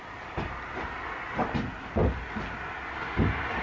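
A series of scattered knocks and bumps, about half a dozen, with the loudest about two seconds in, over a faint steady background.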